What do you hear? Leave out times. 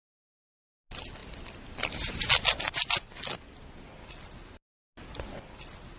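Green grass stalks being cut by hand with a small blade.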